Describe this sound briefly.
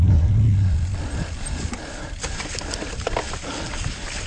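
Gravel bike rolling over a rough dirt track and grass, with heavy wind rumble on the microphone and short clunks and rattles from bumps.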